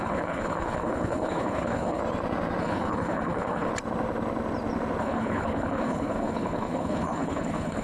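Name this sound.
helicopter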